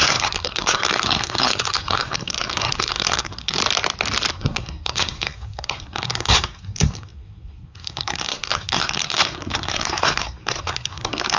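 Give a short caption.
Clear plastic packing bag crinkling and rustling as hands slide a clear plastic ring binder into it and fold the bag around it, in irregular bursts with a few brief pauses.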